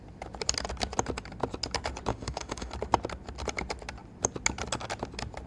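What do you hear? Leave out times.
Typing on an HHKB Hybrid keyboard with Topre electrostatic-capacitive switches.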